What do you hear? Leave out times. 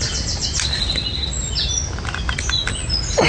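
Small birds chirping and singing.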